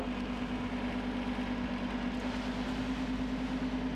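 Compact tractor's engine running steadily, a strong constant hum with an even rumble beneath it.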